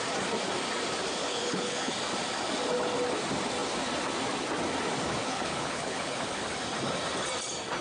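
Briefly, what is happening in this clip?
Manx Electric Railway open electric trams running side by side on narrow-gauge track: a steady rumble and clatter of steel wheels on the rails.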